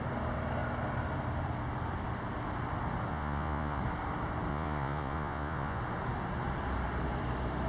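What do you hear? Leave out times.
An aircraft passing over.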